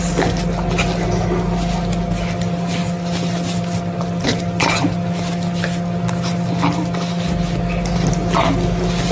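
Shar Pei puppy licking and mouthing a piece of banana: scattered short wet smacks and clicks, a few seconds apart, over a steady low hum.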